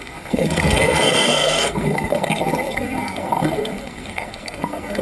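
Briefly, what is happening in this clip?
A scuba diver breathing through an open-circuit regulator underwater.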